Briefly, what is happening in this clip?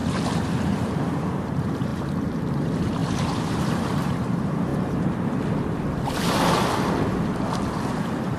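South China Sea surf washing up a flat sandy beach.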